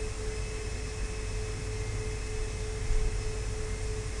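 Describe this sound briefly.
A faint steady tone at one held pitch over a low hum and hiss.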